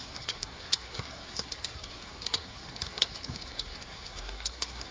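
Wood campfire crackling faintly, with scattered irregular pops and snaps.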